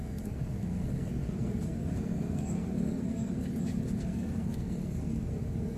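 Steady low rumble with a few faint, light ticks over it.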